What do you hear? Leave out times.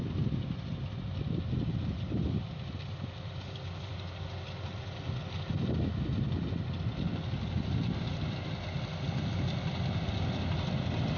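Yanmar YH850 rice combine harvester running steadily as it cuts and threshes rice.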